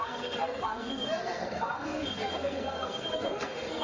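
Several people talking over one another, with a thin, steady high-pitched tone that breaks off about a second in and comes back about two seconds in.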